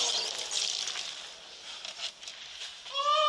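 Tortilla chips spilling and rustling as a heap settles, fading out over about two seconds. Then, a little over two and a half seconds in, a man lets out a long, loud cry held on one steady pitch.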